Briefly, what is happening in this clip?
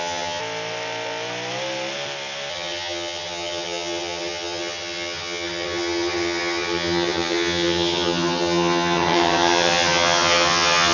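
A modified four-wheel-drive pulling truck's engine running flat out through a hook.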